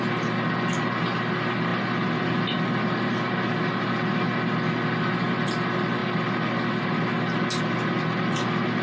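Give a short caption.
Air fryer running, its fan making a steady whirring hum, with a few faint ticks.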